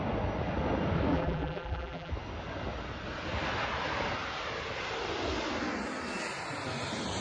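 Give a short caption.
Air France twin-engine jet airliner taking off at full thrust.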